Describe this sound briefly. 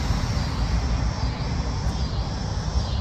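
Outdoor ambience.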